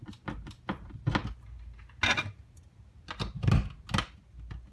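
Hand screwdriver driving screws into a plastic HDMI wall plate: a run of small clicks and scrapes, a few of them louder, as the plate is screwed down and pressed into place.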